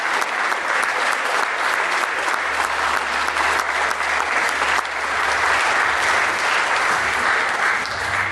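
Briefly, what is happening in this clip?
A chamber full of legislators clapping.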